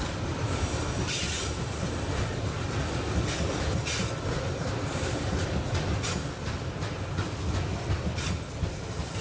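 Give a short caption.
Loaded coal hopper wagons of a long freight train rolling past on a curve: a continuous steel-wheel-on-rail rumble.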